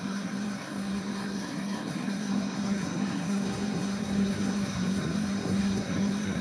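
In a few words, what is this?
CNC milling machine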